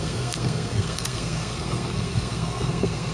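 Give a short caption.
Fendt 927 Vario tractor's 7.8-litre six-cylinder turbocharged diesel running steadily as it drives along pulling a loaded water tanker, with a few sharp clicks.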